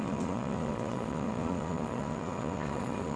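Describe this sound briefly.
485 series electric train heard from inside the passenger car, running slowly along a platform.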